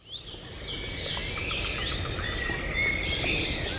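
Several birds singing and chirping in short whistled phrases over a low, steady background rumble, fading in from silence just after the start.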